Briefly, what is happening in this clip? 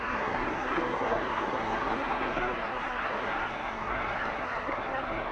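Jet airliner engine noise: a steady rushing sound with a faint high whine over most of it.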